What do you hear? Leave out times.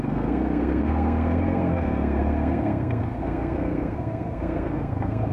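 Kawasaki KLX140G dirt bike's single-cylinder four-stroke engine running under way on a loose gravel trail.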